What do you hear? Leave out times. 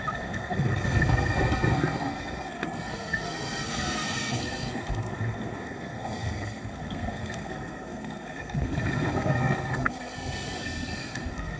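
Underwater breathing of a scuba diver through a regulator.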